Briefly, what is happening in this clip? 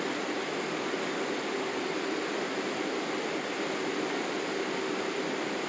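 An R62A New York City subway train standing at the platform with its doors open, running as a steady rush of air-conditioning and equipment noise with a constant low hum.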